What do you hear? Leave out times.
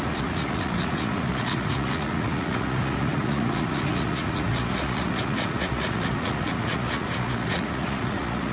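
Extra-fine steel nib of a Lamy Safari fountain pen scratching on sketchbook paper in several runs of quick, repeated hatching strokes. A faint steady low hum sits behind it.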